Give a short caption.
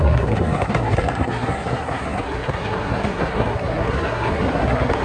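Jet boat running at speed on the river: a steady rush of engine and water noise.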